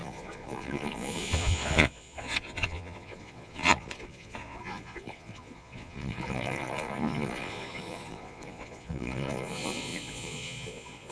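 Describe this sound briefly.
Scuba regulator breathing heard underwater.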